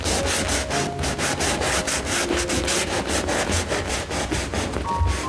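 Kitchen knife sawing back and forth through the hard crust of a loaf of bread: a rapid run of scraping strokes, about six a second.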